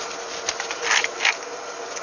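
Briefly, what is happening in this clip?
Scattered light clicks and taps, about nine at uneven intervals, from handling things at a workbench, over a steady low electrical hum.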